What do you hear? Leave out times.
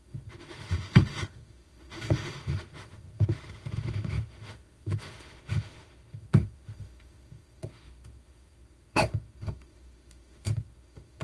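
Wine bottle being opened with a waiter's-friend corkscrew. Irregular scrapes, rustles and sharp clicks are heard as the foil capsule is worked off the neck and the corkscrew's metal worm is twisted into the cork.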